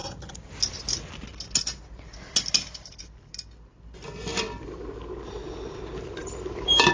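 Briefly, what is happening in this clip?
Metal fire tongs click and knock against the burning firewood in a wood-fired clay stove, a series of sharp clinks.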